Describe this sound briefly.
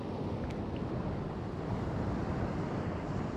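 Ocean surf washing steadily on the shore, with wind buffeting the microphone.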